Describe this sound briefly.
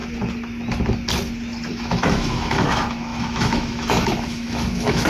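A large corrugated plastic insulation hose being pushed through an aluminium window-mounted hose guide, with several sharp knocks and scrapes as it bumps and rubs the frame. A steady low hum runs underneath.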